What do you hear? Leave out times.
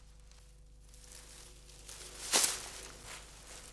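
Stiff berceo grass (Stipa gigantea) rustling and tearing as tufts are wound on a stick and pulled out of the ground by hand.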